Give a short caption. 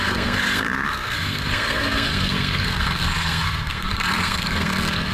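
KTM dirt bike engine being ridden hard over rough ground, heard from the rider's helmet. The revs climb and fall again and again as the throttle opens and closes, with a few sharp rev peaks.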